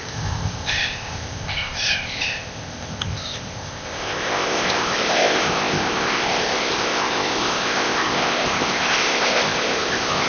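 Man-made waves in a wave pool surging and breaking, a steady, loud wash of churning water that starts suddenly about four seconds in. Before it, quieter outdoor air with a few short high chirps.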